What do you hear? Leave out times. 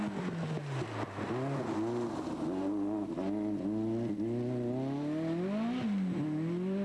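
Ford RS200 Group B rally car's turbocharged four-cylinder engine running hard.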